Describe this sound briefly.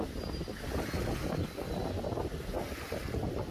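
Wind buffeting a phone microphone in heavy, uneven gusts, over small waves lapping at the shoreline.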